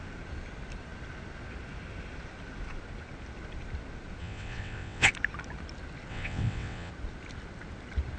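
Sea water sloshing and lapping at the surface around floating divers, with one sharp knock a little past the middle and a few fainter clicks.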